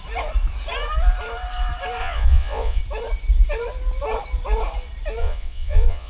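Beagles baying on a rabbit's trail: one long drawn-out bawl, then a string of short barks about two a second. A low rumble on the microphone runs underneath.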